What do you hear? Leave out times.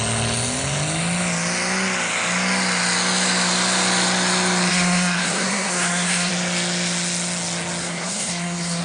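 Diesel engine of a mud-bog truck with a straight exhaust stack, run hard through a mud pit. The engine note holds steady.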